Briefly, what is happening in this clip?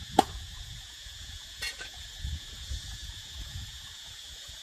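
Steady high-pitched chorus of insects.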